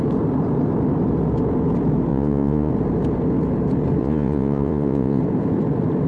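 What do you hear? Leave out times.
Steady jet-airliner cabin noise in cruise flight: the even roar of the engines and rushing air heard from a window seat, with a faint steady tone running through it.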